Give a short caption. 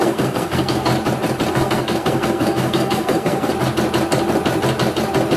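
CNY E900 computerized embroidery machine stitching, its needle bar going up and down in a rapid, even chatter.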